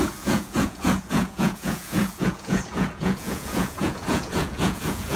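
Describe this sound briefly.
LMS Jubilee class 45562 Alberta, a three-cylinder 4-6-0 steam locomotive, pulling away from a stand.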